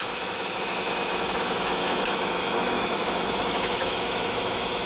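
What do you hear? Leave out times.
Electric train machinery of a vintage Sóller railway carriage running with a steady whine of several fixed tones, with sharp metallic clicks and knocks now and then.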